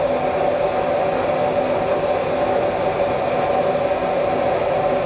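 Small battery-powered blower fan running steadily, forcing air into a homemade waste-cooking-oil burner stove burning at full flame: a constant hum with the rush of the forced-air fire under it.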